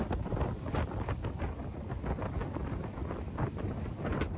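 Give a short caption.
Wind buffeting the microphone on a moving open boat, in uneven gusts, over the rush of the boat running across the water.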